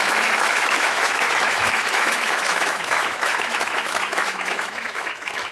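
Audience applauding, with dense, even clapping that tapers off near the end.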